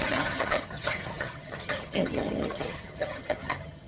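Wire whisk clicking against a plastic mixing bowl, beating a thin yeast mixture. The ticks come quickly for about the first second, then go softer and sparser.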